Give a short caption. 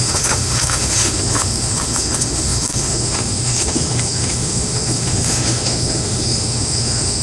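Steady high-pitched insect chorus, with irregular light clicks and rattles of in-shell peanuts being shifted about in a plastic bowl by feeding chipmunks.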